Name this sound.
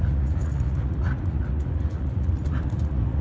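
dog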